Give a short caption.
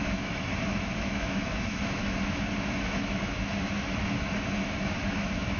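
Honda motorcycle engine running steadily at cruising speed, a constant hum with no gear changes, mixed with wind rush and rumble on the chest-mounted camera's microphone.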